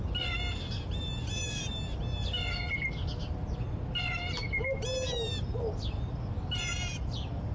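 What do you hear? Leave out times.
Songbirds singing.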